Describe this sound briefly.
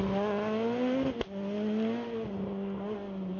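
Peugeot 207 rally car's engine at full throttle, approaching, passing and pulling away.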